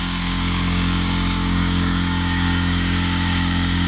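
Gas-fired Mamod Centurion TE1313C model steam engine running steadily on live steam just after starting, spinning a small belt-driven generator. The engine is running light, with no electrical load on the generator yet.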